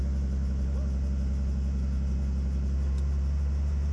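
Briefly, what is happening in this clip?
Helicopter engine and rotor running.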